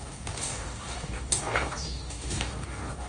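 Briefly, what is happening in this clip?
Straw broom sweeping charcoal bits and ash across concrete into a plastic dustpan: repeated soft swishing, with a few sharp clicks.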